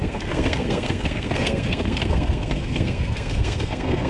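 Canyon mountain bike riding downhill on a dirt trail covered in dry leaves: tyres crunching over leaves and stones, with many short clicks and rattles from the bike over a steady low rumble of wind on the camera microphone.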